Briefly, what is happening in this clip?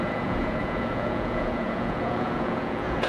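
Metro train running, a steady rumble with a faint motor whine.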